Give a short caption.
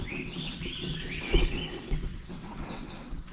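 Small birds chirping and twittering continuously in short, high calls, over a low outdoor rumble. There are a few low thumps and knocks.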